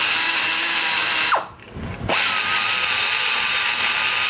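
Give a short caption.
Die grinder with a burr whining at a steady high pitch as it grinds the cast-iron exhaust port of a Chevy small-block 601 cylinder head.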